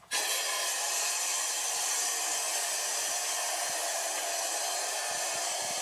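Compressed air rushing out steadily through a bathtub's faucet and water lines from an air hose, blowing out the water to winterize the plumbing; it starts suddenly about half a second in after a little handling noise.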